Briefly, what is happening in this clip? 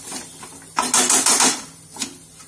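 A spatula scraping and stirring a thick onion-tomato masala in a frying pan: a series of short scrapes and clicks.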